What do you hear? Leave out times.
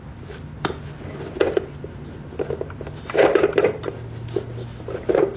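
Light clinks, taps and scrapes of camping stove parts being packed into a small aluminum cook pot: scattered knocks.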